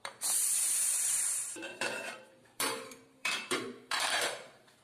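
Leftover steam hissing out of a pressure cooker as its whistle weight is lifted, loud at first and fading away within about a second. It is followed by several metallic clanks and rings as the cooker lid is worked loose and lifted off.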